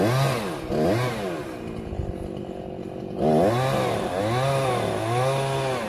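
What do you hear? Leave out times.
Chainsaw revved up and down again and again in short bursts, idling between them, while cutting the top out of a tall tree trunk.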